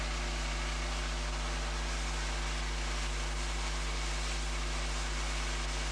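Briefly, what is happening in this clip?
Ski boat's outboard motor running steadily at towing speed, heard from on board the boat, with an even hiss of wind and rushing wake over it.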